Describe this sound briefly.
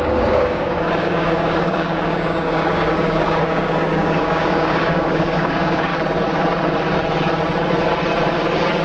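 Boeing 737-800 airliner's CFM56 turbofan engines heard during its landing: a loud, steady jet roar with whining tones that slowly fall in pitch as the plane moves away down the runway.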